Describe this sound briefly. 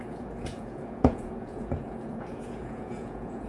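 A spoon stirring wet bread dough in a glass bowl: soft squishing, broken by a few sharp clicks as the spoon knocks against the glass.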